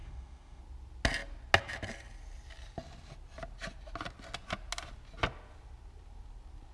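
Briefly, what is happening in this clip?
Irregular small clicks, taps and rustles of hands handling the plastic mirror housing and baseplate of a BMW R1100RT/R1150RT and its steel wire catch cable.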